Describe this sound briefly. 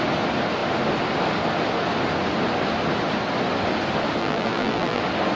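Steady rushing of a large dandang steamer pot boiling hard over a wood fire, steam venting from it as rice cooks.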